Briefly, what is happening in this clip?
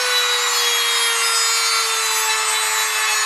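INGCO mini die grinder (rotary tool) with a thin cut-off disc cutting stainless steel sheet: a high motor whine with a grinding screech, the pitch sagging a little under load.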